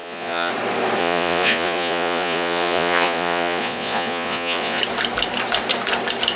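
Fork whisking eggs in a glass mixing bowl: quick clinks of metal on glass, about six a second, from about halfway through until near the end, after a few separate clicks. A steady low hum lies underneath.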